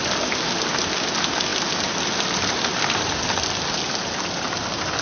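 Rain pouring down in a storm: a steady hiss thick with sharp drop impacts.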